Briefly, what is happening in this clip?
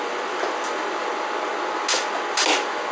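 Ratchet of a hand winch clicking as its handle is cranked to tension a line under load climbing past 500 pounds. It starts with a quick run of clicks.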